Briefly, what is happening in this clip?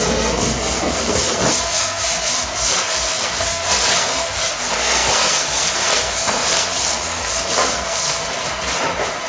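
Rustling and crinkling handling noises.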